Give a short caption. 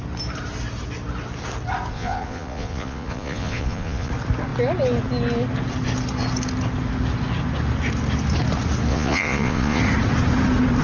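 Two dogs playing, a Nova Scotia duck tolling retriever puppy and an older dog.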